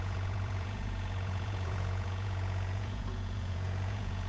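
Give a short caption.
Takeuchi TB235-2 mini excavator's diesel engine running steadily under load, with a higher whine that comes and goes, as the machine works its bucket to drag itself out of the mud.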